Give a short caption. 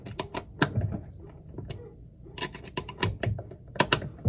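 Rosen sun visor mount and its hardware being worked by hand, giving irregular clusters of sharp clicks and light ticks.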